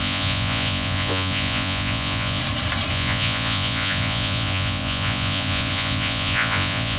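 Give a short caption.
Breaded pork cutlets deep-frying in hot oil: a steady sizzle with fine crackling throughout.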